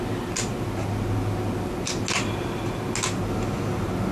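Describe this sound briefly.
Scattered sharp little plastic clicks and taps, about seven of them, a couple in quick pairs: MAC eyeshadow compacts being picked up and handled on a table.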